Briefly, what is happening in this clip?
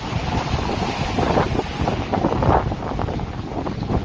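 Gusty wind buffeting the microphone in an uneven low rumble, over the wash of surf breaking on the rocks along the seawall.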